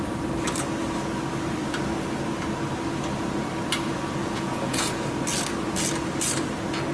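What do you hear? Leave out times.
Hand tools at work on a motorcycle.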